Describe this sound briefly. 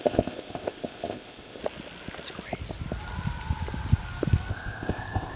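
Canada lynx calling.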